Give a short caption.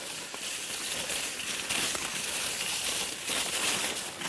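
Skibobs sliding downhill over snow.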